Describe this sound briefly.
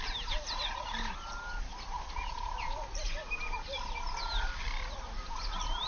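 Several wild birds calling at once: many short chirps and whistles overlapping, with a repeated held note underneath and a steady low rumble beneath it all.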